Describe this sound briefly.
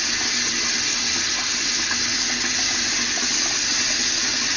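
Bathroom sink faucet running, a steady stream of water falling into the ceramic basin.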